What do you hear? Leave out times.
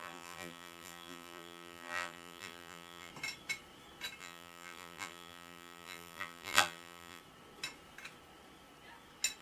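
Metal tools clinking and tapping against the oil-cooler pipe fittings on a motorcycle engine as they are worked tight.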